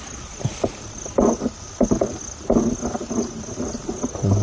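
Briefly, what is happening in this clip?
Insects chirping steadily in a continuous high pulsing drone, over rustling of grass being handled and walked through.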